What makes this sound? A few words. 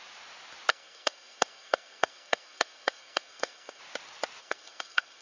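fire striker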